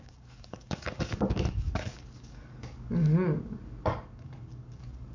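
A deck of tarot-style cards being handled on a table: a quick run of clicks and taps for about two seconds, then one sharp tap about four seconds in.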